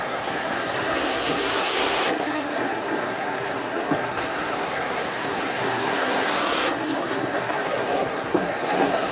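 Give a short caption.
Carpet cleaning machine running steadily on carpeted stairs.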